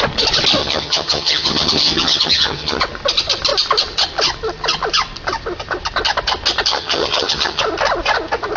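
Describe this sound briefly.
Red squirrel chattering: a fast run of sharp, scolding clicks in spurts, with a couple of short lulls.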